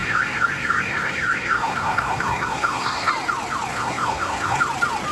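Car alarm sounding and cycling through its tone patterns over a steady hiss. It starts as a fast up-and-down warble about four times a second. About two seconds in it switches to quick falling chirps, about five a second, and near the end to a steady single tone.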